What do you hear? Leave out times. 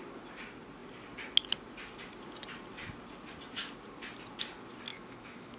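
Small metal clicks and scrapes as scissor tips and a steel split ring are worked against the crimped edge of a drilled bottle cap, about half a dozen sharp, irregular clicks with light scraping between them.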